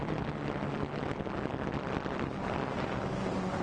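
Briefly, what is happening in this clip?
Multirotor drone's electric motors and propellers humming steadily, recorded on board, with wind noise on the microphone.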